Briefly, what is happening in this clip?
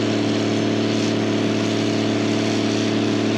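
Gleaner R72 combine running close by as it unloads wheat into a grain trailer through its unloading auger.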